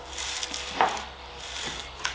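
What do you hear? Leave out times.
Scattered knocks, clicks and scrapes of hand tools on a wooden door as its lock and handle are being taken off.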